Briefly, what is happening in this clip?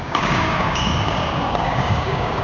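Badminton rally: rackets striking the shuttlecock in a few sharp cracks, with short high squeaks of court shoes on the floor, echoing in the hall.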